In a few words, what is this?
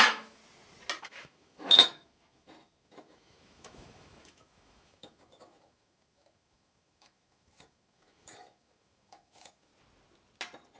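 power saw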